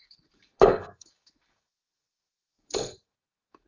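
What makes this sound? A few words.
dartboard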